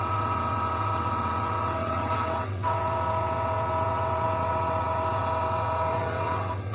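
CNC milling machine's end mill cutting metal: a steady pitched whine over a low machine hum. The whine breaks off briefly about two and a half seconds in, returns, and fades out near the end, leaving the hum.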